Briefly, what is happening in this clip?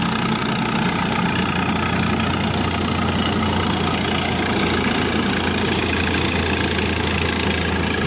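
Swaraj 744 XT tractor's three-cylinder diesel engine running steadily under load, driving a Gobind straw reaper that cuts wheat stubble and blows the chopped straw into a trolley; the engine and the reaper's working machinery run together without a break.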